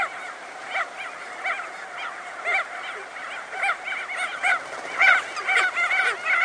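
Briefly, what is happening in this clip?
Crested auklets calling close up.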